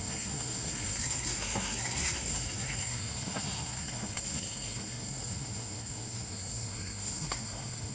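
Steady, shrill chorus of insects in the background, holding two high tones without a break, with a few faint short chirps and one sharp click near the end.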